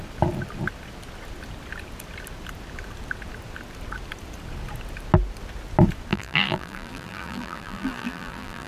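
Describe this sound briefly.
Muffled underwater sound picked up by a camera held underwater while snorkeling: a low wash of moving water broken by irregular sharp clicks and knocks, some in quick pairs.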